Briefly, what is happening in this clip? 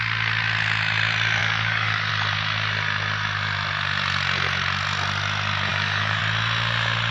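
Tractor engine running steadily, a low drone with a steady hiss over it.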